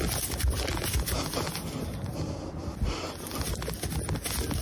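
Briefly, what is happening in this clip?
Hands and feet padding on grass in an uneven rhythm as a person runs on all fours.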